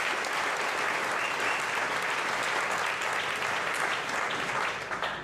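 Large audience applauding in an auditorium. The clapping dies away near the end.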